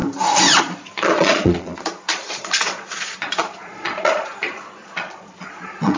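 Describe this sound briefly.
Handheld electric drill running in repeated short bursts against the wooden panel of a wardrobe, fitting a pull-down wardrobe lift's mounting bracket, its motor pitch sweeping as it speeds up and slows.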